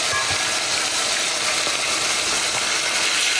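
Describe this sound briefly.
Fish frying in hot oil: a loud, steady sizzle.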